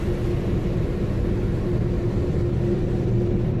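Steady mechanical hum and rushing noise of car wash tunnel equipment, heard from inside the car's cabin.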